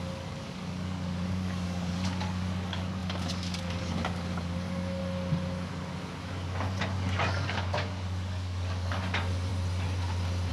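Heavy diesel engines of an excavator and dump trucks running steadily, with scattered sharp knocks and clunks of rock and metal as the truck is loaded.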